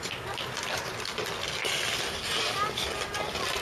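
Hockey sticks knocking and scraping on ice with a puck, several sharp clacks, mixed with the scrape of skate blades on the ice.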